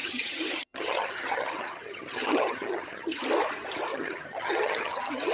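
Small waves lapping at the lake's edge: soft, irregular splashes and gurgles a second or so apart.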